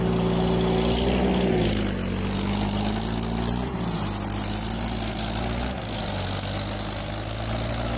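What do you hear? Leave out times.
1947 Farmall H's four-cylinder engine running steadily while the tractor carries a round bale on its front-end loader through deep mud.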